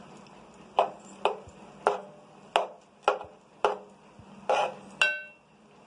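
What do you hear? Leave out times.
A spatula stirring instant noodles in water in an aluminium pot, knocking and scraping against the pot's sides in irregular clacks, some with a brief metallic ring, over a low steady hum.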